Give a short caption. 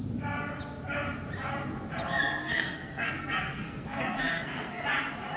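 Pack of beagles baying while running a rabbit.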